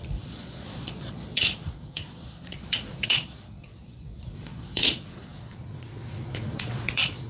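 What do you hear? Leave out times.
Kraken-clone balisong (butterfly knife) being flipped.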